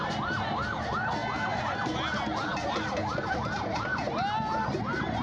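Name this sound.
siren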